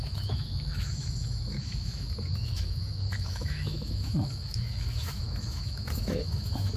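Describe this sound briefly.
Long-tailed macaques giving a handful of short, separate calls, some sliding up in pitch, over a steady high drone of forest insects.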